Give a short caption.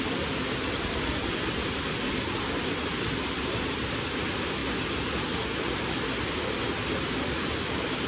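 Waterfall pouring into a plunge pool: a steady, loud rush of falling water, with a couple of brief low thumps.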